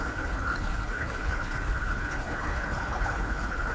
Stolbergallee, Paderborn, Deutschland - Unter Wasser am Rothebach
where
you are not supposed
to go
but unter
the most beautiful play of
water and light
a bridge
between
pleasure and pleasure
even the dogs
won't notice you